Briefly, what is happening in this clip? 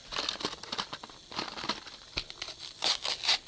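Toy packaging being torn open and crinkled: a quick click.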